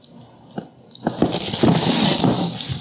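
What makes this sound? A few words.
plastic wrap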